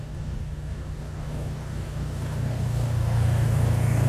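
Side-by-side UTV engine running steadily as it drives over grassland toward the listener, growing louder about three seconds in as it comes close.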